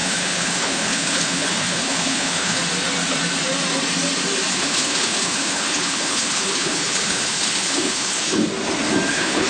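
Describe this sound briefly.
Loud, steady steam hiss in the cab of an oil-fired Shay locomotive.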